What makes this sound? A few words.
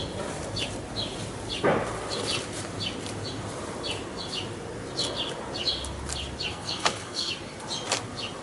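bird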